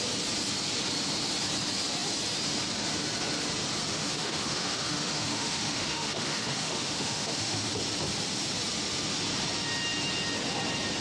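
Anderson PTP-5013 CNC drilling machining center at work, drilling cam-fitting holes in a wood panel. A steady, loud rushing machine noise, with a few faint clicks and knocks in the middle.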